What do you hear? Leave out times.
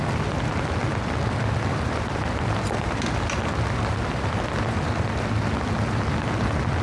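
Steady rain falling.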